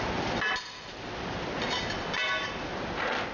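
Freshly cast aluminium parts clinking against each other and the steel sand tub as they are handled, in about four separate metallic knocks, some ringing briefly.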